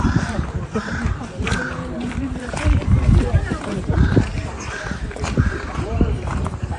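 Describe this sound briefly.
Indistinct talk of passers-by, with footsteps on a wet, cleared path.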